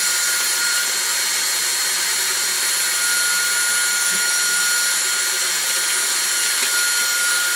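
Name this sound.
vacuum cleaner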